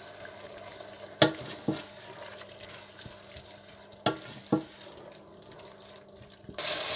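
Wooden spoon stirring a tomato and spice masala frying in oil in a stainless steel pot: a faint sizzle with a few sharp knocks of the spoon against the pot. Near the end a much louder frying sizzle starts suddenly.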